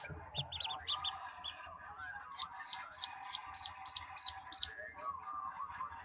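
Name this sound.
duckling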